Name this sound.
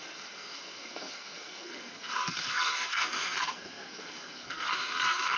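scraping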